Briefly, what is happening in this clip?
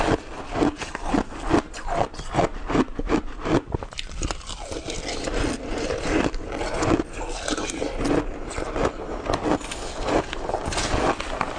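Crushed ice mixed with passion fruit pulp being bitten and chewed.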